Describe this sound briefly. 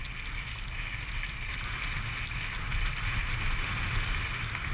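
Wind buffeting an action camera's microphone and mountain bike tyres rumbling over a gravel track at speed.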